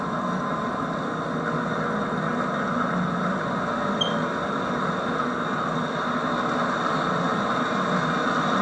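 HO-scale model freight train running on the layout: a steady whir and rumble of the motor and wheels on the rails, heard through the hiss of an old VHS camcorder recording.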